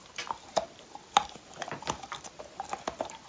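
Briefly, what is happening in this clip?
Close-miked wet mouth sounds.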